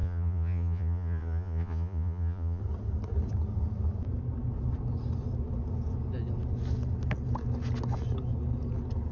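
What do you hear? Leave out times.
Steady low road and engine noise inside a moving pickup truck's cabin, with faint scattered ticks.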